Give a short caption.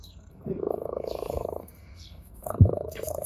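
An orange tabby cat purring steadily, the purr swelling and fading with each breath.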